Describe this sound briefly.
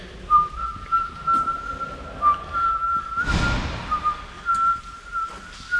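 A person whistling a tune, the notes stepping up and down within a narrow range.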